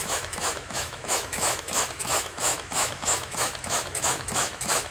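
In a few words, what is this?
spray bottle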